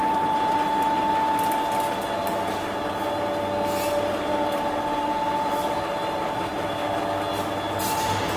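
Electric drive motor and gearbox of a 1974 kitchen service lift running with a steady whine, with a few faint clicks and a short hiss near the end.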